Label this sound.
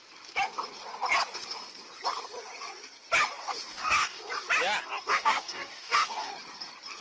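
dogs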